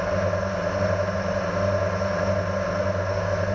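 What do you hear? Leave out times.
Hovering drone's electric motors and propellers, heard from its onboard camera.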